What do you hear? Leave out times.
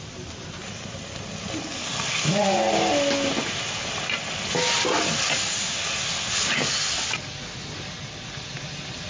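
Onions and ground spices frying in mustard oil in a clay pot, with a metal spatula stirring and scraping against the clay.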